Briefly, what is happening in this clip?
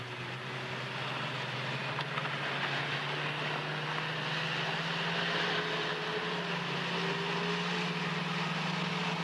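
Mercedes-Benz G-Class off-roaders driving through a shallow, stony river: steady engine running with water splashing and rushing around the wheels.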